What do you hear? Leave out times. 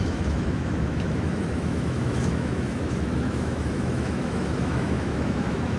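Inside a Moscow Metro 'Moskva-2020' (81-775/776/777) train car: a steady low electrical hum.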